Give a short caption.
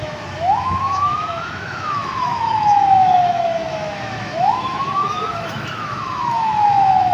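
Fire truck siren wailing.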